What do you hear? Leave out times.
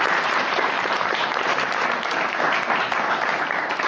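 Audience applauding: a crowd of people clapping steadily.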